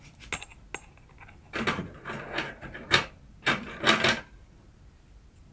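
Steel lock-picking tools clicking and scraping against a clear acrylic practice padlock. Two sharp clicks come first, then a rattling run of clicks and scrapes lasting a couple of seconds.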